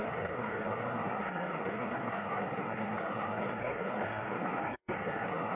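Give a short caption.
A steady machine drone like an engine running.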